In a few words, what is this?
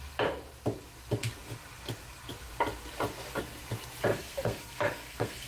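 stirring pot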